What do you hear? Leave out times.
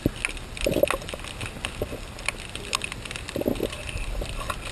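Water sloshing and splashing around a small boat.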